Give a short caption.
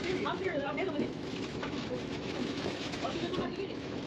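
Fast-food restaurant kitchen noise: a steady hum with scattered clatter and indistinct staff voices.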